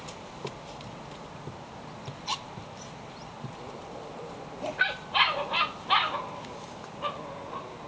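Belgian Shepherd puppy yipping: a quick run of four or five high yips about four and a half seconds in, with a few single fainter yips before and after.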